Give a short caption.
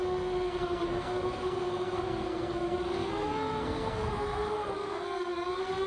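Walkera F210 racing quadcopter's four brushless motors and propellers whining, heard close up from the onboard camera. The pitch wavers steadily with throttle.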